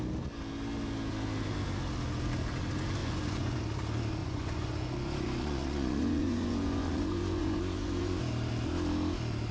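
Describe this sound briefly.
Petrol dirt bike engine revving hard and falling back again and again, with gear changes, as it is ridden around a motocross track.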